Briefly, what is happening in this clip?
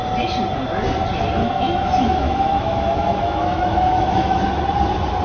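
Osaka Metro 66 series subway train heard from inside the car as it gathers speed in a tunnel: the traction motors whine in tones that glide slowly upward, under a running rumble with clicks from the wheels.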